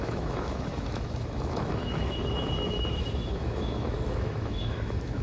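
Steady rain falling on a wet city street, with a low rumble of traffic and wind on the microphone.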